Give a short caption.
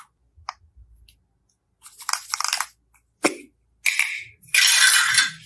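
Slime being squeezed, stretched and pressed by hand into a clear plastic cube cup: irregular squishing bursts, several of them long, with many short sharp clicks between.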